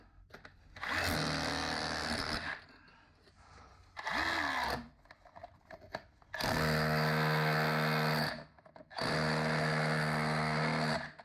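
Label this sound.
hammer drill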